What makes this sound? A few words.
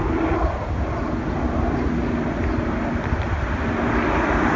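helicopter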